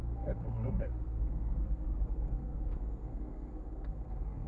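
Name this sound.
car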